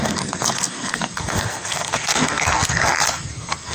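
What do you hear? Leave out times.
Earphone packaging being handled and unpacked.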